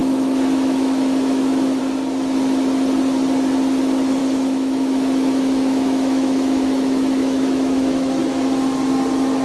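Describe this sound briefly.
A pipe organ's 8-foot Gedeckt stop sounding one held note, middle C, over the breathy hiss of wind in the chamber. The pipe is diagnosed as sounding about a half step sharp.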